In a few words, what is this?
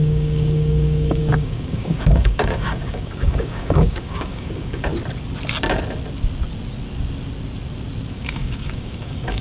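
trolling motor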